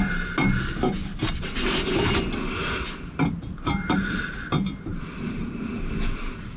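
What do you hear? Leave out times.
Exhaust pipe sections being handled and test-fitted: rubbing and scraping.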